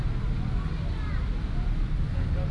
兒二環保公園, Luzhu Dist., Taoyuan City - in the Park
in the Park, Old man and child, Footsteps, traffic sound